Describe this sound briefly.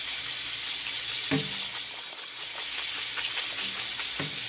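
Kitchen tap running onto cut green beans in a plastic colander in a stainless-steel sink: a steady splashing hiss with occasional short knocks.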